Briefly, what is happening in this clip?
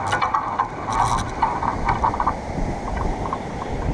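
Sea surf breaking and washing over rocks, with wind rumbling on the microphone.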